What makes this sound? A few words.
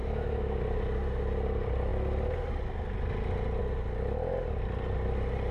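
motorcycle engine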